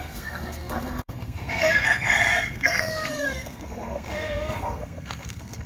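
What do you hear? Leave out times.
Roosters crowing among a flock of free-range native chickens, with hens clucking.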